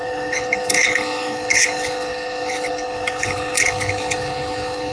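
A few faint, sharp clicks of a mobile phone charger's plastic case being handled and fitted over its circuit board, over a steady faint hum.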